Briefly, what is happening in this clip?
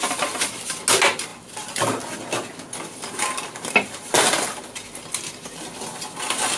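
Handling noise from a missile guidance-computer board assembly being turned in the hands: its flex cables and metal-foil ribbon rustle and crinkle, with irregular small clicks and knocks.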